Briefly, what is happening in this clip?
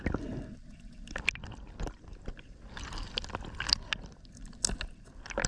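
Sea water sloshing and gurgling as a freediver dives and resurfaces, heard partly from underwater, with frequent sharp clicks and knocks.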